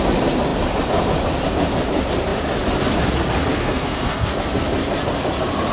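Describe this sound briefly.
Freight train cars rolling past close by: a steady rumble and clatter of steel wheels on the rails that swells and eases as the cars go by.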